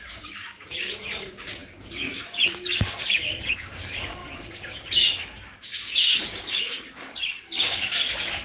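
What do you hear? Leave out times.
A colony of budgerigars chattering and chirping continuously in an aviary, with wings flapping as birds flutter between perches.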